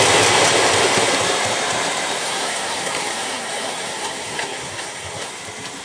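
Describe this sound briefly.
Philips SL 202 washing machine's drum and belt drive coasting down after a spin. The whirring fades steadily, and a regular ticking slows and grows fainter as the drum winds down.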